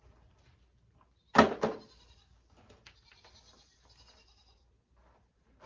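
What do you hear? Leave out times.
Hollow plastic clatter and knocks of black nursery trays and pots being handled and set down.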